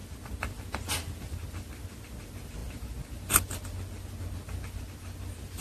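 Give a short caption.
A guinea pig biting and chewing fresh food.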